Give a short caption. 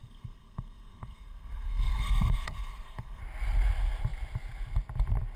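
Skis hissing and scraping over packed snow at speed, with wind buffeting the microphone in low rumbles.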